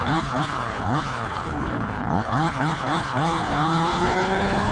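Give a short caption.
HPI Baja 5B 1/5-scale RC buggy's stock two-stroke petrol engine, revved in short rising and falling bursts.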